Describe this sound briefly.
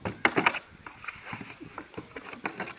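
Polar bear chewing and clawing a flattened plastic barrel: a dense, irregular run of clicks and crackles from the plastic.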